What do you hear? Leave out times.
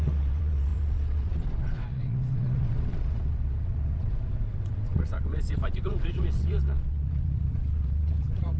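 Turbocharged Volkswagen Golf engine heard from inside the cabin while it is driven hard.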